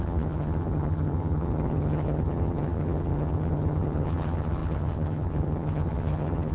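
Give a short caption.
Wind rushing over the microphone of a camera riding on a moving bicycle: a steady, loud rumble.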